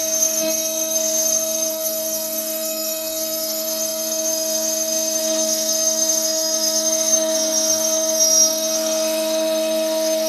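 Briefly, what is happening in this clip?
CNC router spindle running at high speed with a steady, high-pitched whine, its bit milling a truss rod channel along a wooden guitar neck blank.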